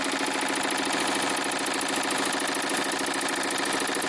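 Sheet-metal power hammer with a beading die, locked in rigid mode on a short stroke, hammering a bead line into sheet steel in a fast, even stream of small blows.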